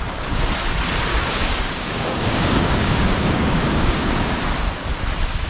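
Sea surf: small waves breaking and foamy water washing up and back over the sand around the wader's feet, swelling a little a few seconds in.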